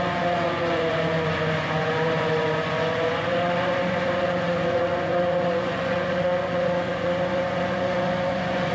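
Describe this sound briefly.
Sperry-New Holland 1880 Crop Cruiser self-propelled forage harvester chopping corn, running steadily under load with a whine that dips slightly in pitch now and then, mixed with the engine of the tractor pulling the silage wagon alongside.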